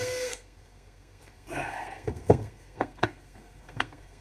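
Cordless drill motor spinning with a steady whine that cuts off about half a second in. Then a handful of sharp knocks and clunks as the drill and the plastic generator casing are handled, the loudest about halfway.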